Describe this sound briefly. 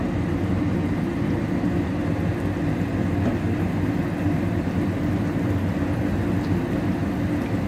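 Beef stew simmering in a granite-coated pot, bubbling steadily.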